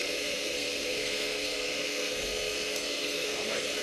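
Steady hiss with a faint, even hum underneath and no distinct events: background noise through a body-worn camera's microphone.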